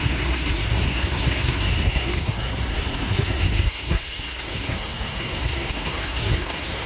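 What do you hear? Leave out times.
Toyota Hilux 2.5 diesel engine idling just after starting, with a steady high scraping hiss from the accessory belt drive. Everything points to the alternator, its pulley, as the source, with a bearing noise in the background.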